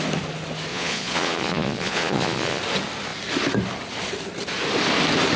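Rustling and scraping of trash and plastic being handled and moved around, with a few sharp knocks, over a low steady hum.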